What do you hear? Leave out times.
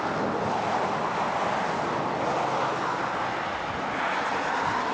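Steady road traffic noise, a continuous hiss of passing cars that swells and eases a little, with no single vehicle standing out.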